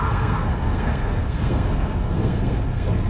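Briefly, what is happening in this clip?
Wind buffeting the microphone at riding speed on a road bicycle, a steady deep rumble.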